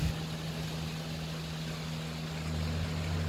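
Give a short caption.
Small boats' outboard motors running at speed, a steady hum over water rushing past the hull and wind on the microphone.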